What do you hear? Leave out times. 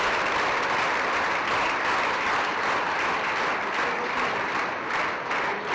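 A large crowd clapping: loud, continuous applause that starts abruptly and holds steady.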